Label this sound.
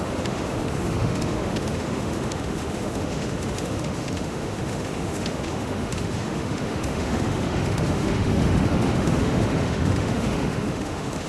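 ambient noise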